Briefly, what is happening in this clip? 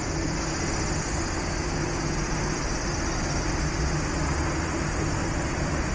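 Steady, high-pitched buzzing of cicadas, with a low steady hum underneath.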